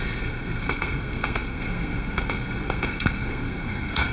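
Computer mouse clicking as components are selected on screen: scattered faint clicks, with two sharper clicks about three and four seconds in.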